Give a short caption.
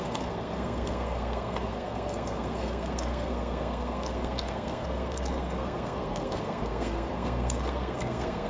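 Someone eating stir-fried rice noodles with chopsticks: soft chewing and mouth sounds with scattered small clicks, over a low steady hum.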